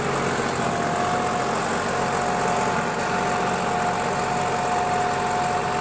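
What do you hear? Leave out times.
Deutz-Fahr Agromaxx 45 2WD tractor's diesel engine running steadily under load while pulling a nine-tine cultivator through dry soil, with a steady whine above the engine note.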